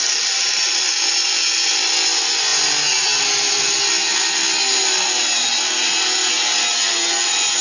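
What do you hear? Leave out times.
Angle grinder with a homemade cut-down cutting disc, whining at full speed.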